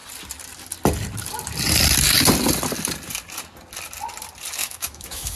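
A die-cast toy car sent down a ramp into a tub of plastic play balls. A sudden knock about half a second in, then a low rustling for about two seconds, then faint light clicks.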